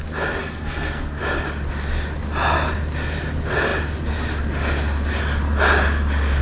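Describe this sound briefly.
A cyclist breathing hard and fast after a steep climb.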